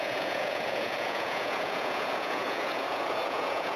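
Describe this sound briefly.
S scale model Union Pacific 4-8-4 Northern steam locomotive with centipede tender running along the layout track: a steady whir of the motor and the noise of the wheels on the metal rails.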